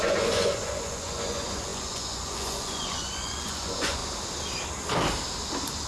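Light clicks and scrapes of a piston ring being spread and worked into its groove on a piston by hand, the loudest click about five seconds in. A steady high-pitched background hum runs underneath.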